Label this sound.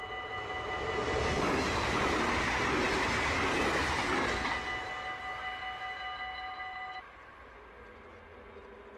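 railroad crossing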